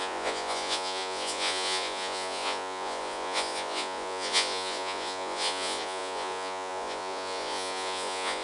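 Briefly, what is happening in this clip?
A square of origami paper rustling and crinkling as it is folded and creased by hand.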